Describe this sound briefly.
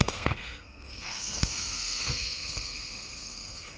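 An aerosol can of DPF cleaner spraying through a thin extension tube into a sensor port ahead of the diesel particulate filter.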